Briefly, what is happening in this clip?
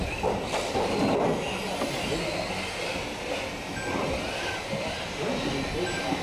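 Electric mini RC cars racing on an indoor carpet track: a steady mix of small electric motors whining, with rising and falling pitches as they accelerate and brake, and tyre noise on the carpet.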